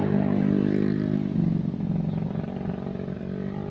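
A loud engine running, its pitch shifting about one and a half seconds in.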